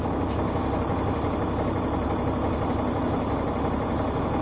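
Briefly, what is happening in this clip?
Caterpillar C9 ACERT inline-six diesel of a 2004 Neoplan AN459 articulated bus running steadily, heard from inside the passenger cabin as an even hum. Faint clicks and rattles come and go.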